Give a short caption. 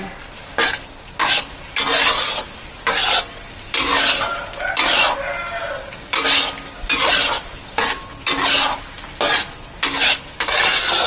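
Metal ladle scraping and knocking against a wok while stirring a simmering sauce that is thickening with tapioca-starch slurry, with a light sizzle.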